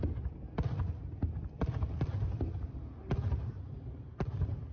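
Aerial firework shells bursting: a run of sharp bangs, the loudest about once a second, with smaller pops between and a low rumble underneath.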